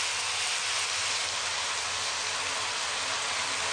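Steady sizzling of chicken breasts, peppers and onions in a hot cast-iron Dutch oven as tomato passata is poured in to deglaze the pot.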